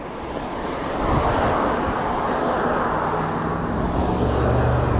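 A car driving past on the road beside the bicycle, its tyre noise swelling from about half a second in, with a low engine hum in the last couple of seconds.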